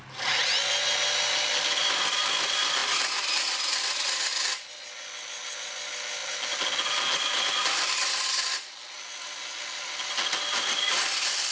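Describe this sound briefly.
Makita XGT PB002G 40V brushless portable band saw running at top speed and cutting through an old mitre saw support.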